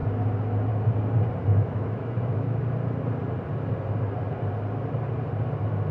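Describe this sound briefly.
A steady low hum over a faint even background noise.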